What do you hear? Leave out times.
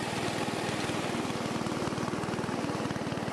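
ATCO self-propelled cylinder lawn mower's small petrol engine running steadily as the mower cuts grass; the freshly restored mower is working well.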